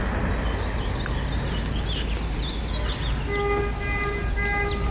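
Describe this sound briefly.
Birds chirping again and again over the low, steady hum of street traffic.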